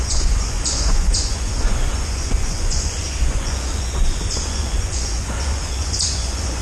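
High-pitched chirping from a small forest creature, a short call repeated about twice a second, fading for a moment midway, over a low rumble.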